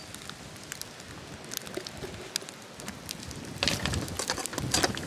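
Wood campfire crackling and popping with scattered sharp snaps under mud mussels roasting on a wire grill. About four seconds in, the crackle thickens into a louder burst of hissing and popping for a second or so.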